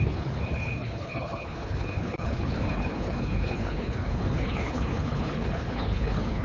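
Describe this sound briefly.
Town street ambience: a steady hum of road traffic.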